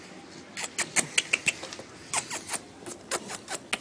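A Staffordshire bull terrier making quick, irregular small clicks in short clusters, starting about a second in: the sound of it chewing a Bullymax chew or of its claws on the tiles.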